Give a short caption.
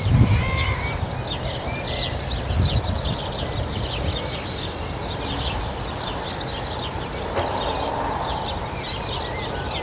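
Small songbirds chirping steadily in the surrounding trees, many short high calls overlapping, over a faint outdoor hiss.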